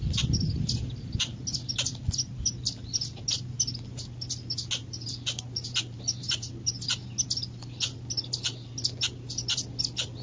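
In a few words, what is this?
squirrel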